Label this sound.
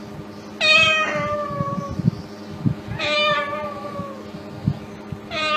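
meow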